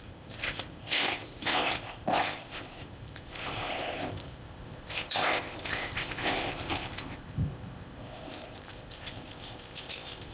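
Metal knife and fork carving a roast chicken on a cutting board: scattered scrapes and taps of the utensils on the board as the meat is pulled from the carcass, with a sharp tap about five seconds in.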